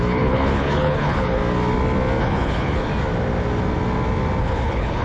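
KTM motorcycle engine running under way during quick upshifts, its pitch dipping briefly near the start and again just over half a second in as the revs drop at each gear change and climb again.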